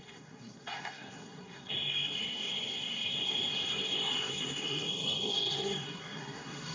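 Vehicle horns in road traffic: a short double toot about half a second in, then one long steady horn blast held for about four seconds that cuts off, over passing traffic noise.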